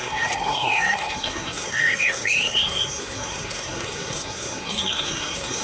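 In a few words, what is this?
insects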